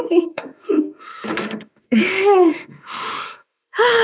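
Women's voices over a video call, exclaiming, laughing and gasping for breath after dancing. They come in short bursts with sudden silences between.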